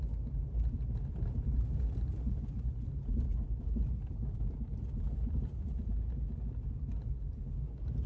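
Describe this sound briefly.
Jeep's engine and drivetrain running with a steady low rumble, heard from inside the cabin as it crawls over a rough, rocky track, with a few short knocks and rattles from the bumps.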